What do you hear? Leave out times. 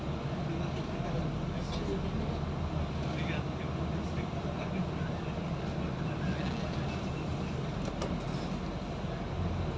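Vehicle engine and road noise heard from inside a slowly moving vehicle: a steady low rumble that rises and falls a little with no sharp events.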